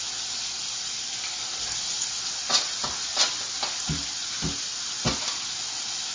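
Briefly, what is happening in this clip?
Flour dumplings deep-frying in hot oil in a saucepan.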